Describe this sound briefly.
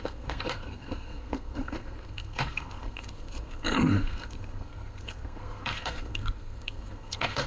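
Close-miked chewing and mouth sounds of a man eating curry chicken and rice by hand, made up of many short clicks over a steady low hum.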